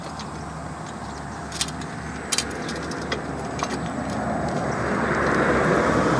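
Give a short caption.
Road traffic: two vehicles pass one after the other, each swelling and fading.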